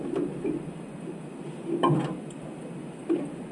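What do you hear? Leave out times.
Light clicks and clinks of metal parts and hand tools being handled during engine work.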